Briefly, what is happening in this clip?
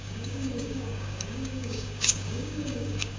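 Scissors snipping through paper: a few crisp blade clicks.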